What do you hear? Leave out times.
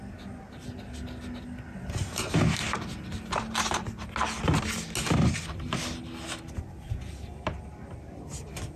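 Watercolour painting sounds: a paintbrush rubbing on paper.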